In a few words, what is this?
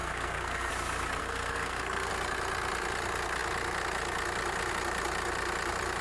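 diesel engine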